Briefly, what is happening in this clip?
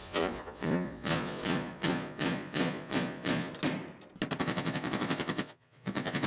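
Metal screws and a wing nut clicking and tapping as a hand saw's handle is fastened to its blade.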